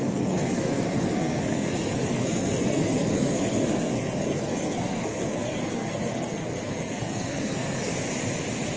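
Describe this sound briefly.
Ocean surf on a sandy beach: waves breaking and washing up the shore in a continuous low rushing noise.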